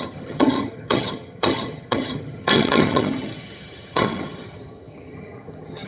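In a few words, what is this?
wooden spoon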